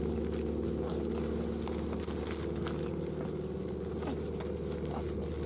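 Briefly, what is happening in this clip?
Steady low mechanical hum throughout, with scattered light clicks and rustles of a plastic bag as cats nose and paw at it.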